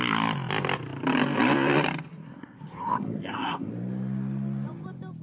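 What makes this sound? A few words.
ATV engine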